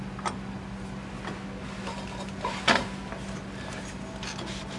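A/C compressor clutch pulley being slid onto the compressor nose by hand: a few light metal clicks, with a louder knock a little over halfway through, over a steady low hum.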